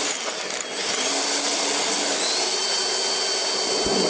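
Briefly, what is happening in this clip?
Electric ducted fans of radio-controlled model jets whining, the pitch stepping and gliding with the throttle over a steady rush of air.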